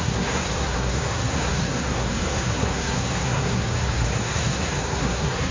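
Geyser in full eruption: a steady rush of water jetting up and spraying down onto the rock, without let-up.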